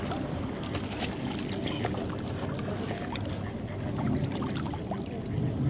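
Steady rush of moving water.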